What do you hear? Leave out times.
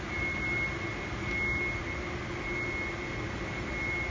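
Steady hum and rush of large industrial ventilation fans, with a thin steady high whine over it.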